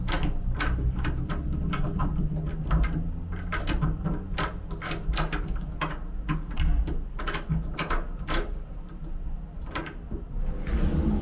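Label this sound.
door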